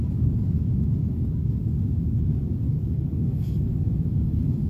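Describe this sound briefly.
Cabin noise of a Boeing 767-400ER accelerating down the runway and lifting off: a loud, steady low rumble from the engines at takeoff power and the wheels on the runway.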